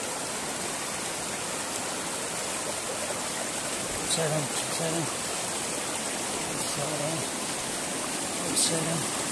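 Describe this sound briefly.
Shallow rocky mountain stream rushing and splashing over boulders and stones, a steady rush of water.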